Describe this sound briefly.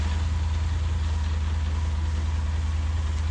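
Yamaha Super Tenere's 1200 cc parallel-twin engine idling steadily, in first gear.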